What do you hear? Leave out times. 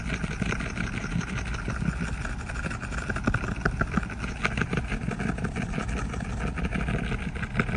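A steady mechanical hum, engine-like, with a few held tones and a continuous light crackle over it.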